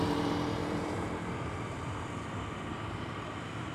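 A motor's steady hum, loudest at the start and slowly fading away, over outdoor background noise.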